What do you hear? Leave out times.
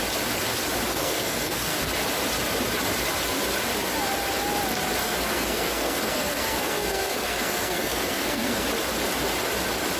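Water pouring and splashing steadily from the buckets of a turning wooden water-scooping wheel.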